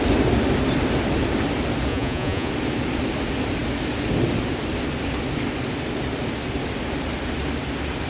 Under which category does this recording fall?
Soundscapes > Nature